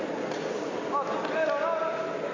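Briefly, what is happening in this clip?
Onlookers' voices in a sports hall: a steady background hubbub.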